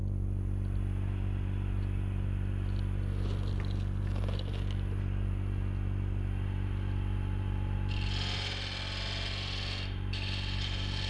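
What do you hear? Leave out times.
Wood lathe motor running steadily with a hum.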